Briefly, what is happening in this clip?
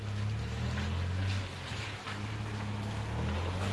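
Engine of another motor vehicle running nearby.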